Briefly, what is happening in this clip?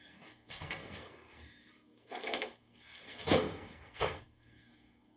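A handful of separate clacks and knocks.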